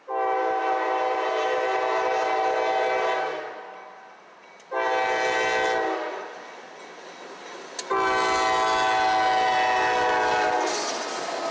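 Diesel freight locomotive's air horn sounding three blasts at a grade crossing: a long one, a short one, then another long one. Near the end the locomotive runs past, with engine and wheel noise.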